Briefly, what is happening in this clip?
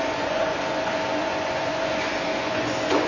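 Production-line machinery running with a steady hum and a constant whine.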